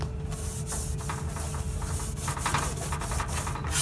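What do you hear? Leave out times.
Scourer side of a kitchen sponge scrubbing the inside of a microwave door, a dry rasping rub in repeated back-and-forth strokes, some swipes louder than others.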